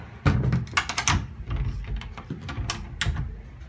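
Cabinet door being shut and its chrome barrel-bolt latch worked: a run of sharp clicks and knocks, with a loud knock about half a second in and a quick cluster of clicks around a second in.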